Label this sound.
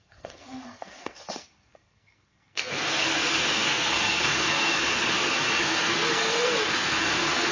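hair dryer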